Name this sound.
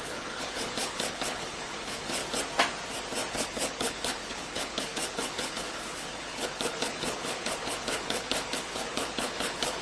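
pencil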